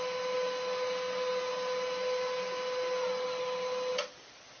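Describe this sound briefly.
A small machine's motor running with a steady, even whine.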